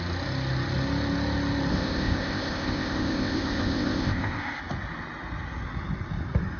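New-Tech FD-62G-06MS six-thread flat seam sewing machine stitching at speed, driven by its direct-drive servo motor. It runs with a steady, even hum that stops suddenly about four seconds in, followed by a few light clicks.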